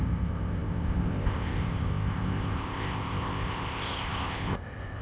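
City traffic dominated by a double-decker sightseeing bus's engine running close by, a steady low hum with a rushing hiss that swells through the middle. The sound cuts off abruptly near the end, leaving quieter traffic.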